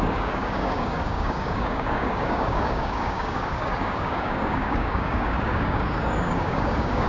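Steady city street traffic noise from a multi-lane road: an even rush with no distinct events, broken by a couple of short bumps near the end.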